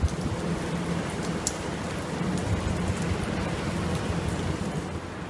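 Steady rain falling on wet paving, an even hiss with scattered drip ticks. There are a couple of low thumps in the first half-second.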